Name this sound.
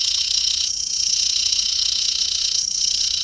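engraving tool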